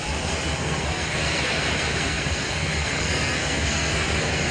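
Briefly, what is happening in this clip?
Sea surf washing on the shore: a steady rush of waves that swells and eases.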